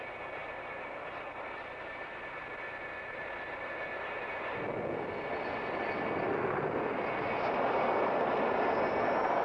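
Jet aircraft engines running: a steady high whine over a rushing noise that grows louder and fuller from about halfway through, with a faint higher whine slowly rising near the end.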